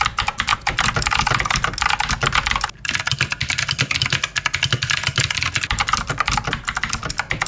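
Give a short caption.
Fast, continuous typing on computer keyboards in a sound test: the Redragon K557 Kala mechanical keyboard's keys clacking, compared with at least one other keyboard.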